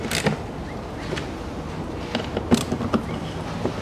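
A few separate sharp clicks of a screwdriver working the screws of a plastic air-filter housing cover, with the tool moving from one screw to the next.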